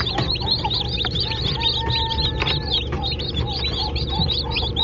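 A brood of newly hatched Sasso chicks peeping continuously: many short, high, falling peeps overlapping several times a second, over a steady low hum.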